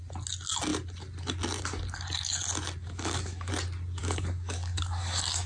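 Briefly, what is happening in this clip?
Chewing a kettle-cooked potato chip: a string of irregular crisp crunches close to the mouth.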